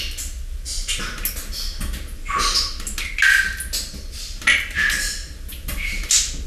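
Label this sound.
clicks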